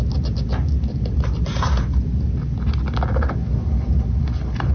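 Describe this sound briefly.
Hamster scratching and gnawing at a painted corner: faint, irregular small scratches and clicks over a low steady hum.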